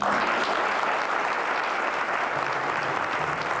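Audience applauding, breaking out suddenly just after the start and holding steady.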